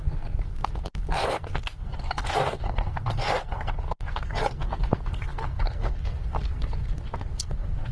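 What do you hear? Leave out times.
Close-miked slurping and chewing of wide, slippery flat noodles in sauce: wet mouth clicks and smacks.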